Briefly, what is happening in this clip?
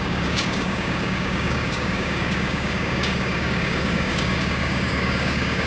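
An engine idling steadily, a low even hum that holds the same pitch and level throughout.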